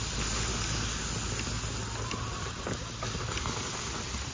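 Wood cooking fire crackling: a steady hiss with scattered small pops.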